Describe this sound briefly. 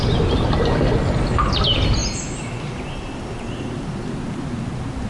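Small birds chirping.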